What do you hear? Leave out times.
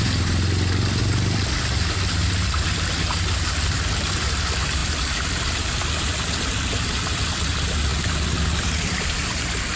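Steady splashing trickle of a small rock waterfall spilling into a backyard koi pond.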